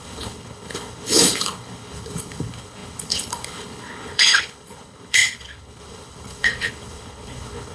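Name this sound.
fork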